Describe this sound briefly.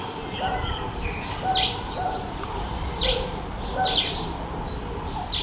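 Birds calling.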